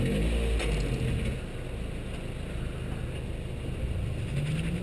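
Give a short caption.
Mazda MX-5 Cup race car's four-cylinder engine, heard from the open cockpit. It idles with a short blip of the throttle.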